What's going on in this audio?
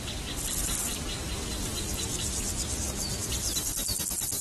Soundscapes > Nature
Morvan Grillons juin25 2
Quiet summer forest ambiance near Morvan, Bourgogne, France. Close recording of cicadas / crickets and some birds : blackcap, eurasian linnet, chiffchaff. Some light wind and a few bees. 2 x EM272 mics in a kind of AB stereo July 2025
insects, crickets, nature, birds, grillons, field-recording, morvan, orthoptera, summer, forest, cicadas